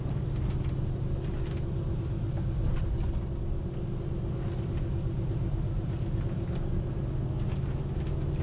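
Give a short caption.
Scania R450 lorry's 13-litre inline-six diesel engine running steadily while driving, with a constant low drone.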